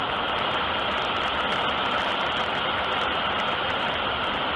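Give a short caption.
Steady rush of airflow noise in the cockpit of a light aircraft gliding down with its engine failed.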